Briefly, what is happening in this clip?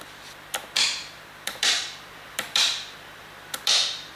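Small magnetic balls clicking and snapping together on a hard surface as rows are pressed into place.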